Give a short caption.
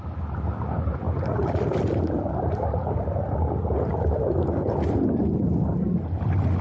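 Ocean surf breaking on a beach.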